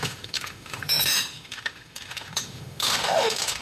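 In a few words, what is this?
cooking utensil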